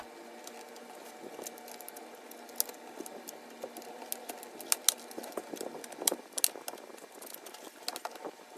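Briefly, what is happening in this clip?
Plastic pry pick being worked around the seam of an HP Victus 16 laptop's plastic bottom cover, prising it open: many small scattered clicks and scrapes.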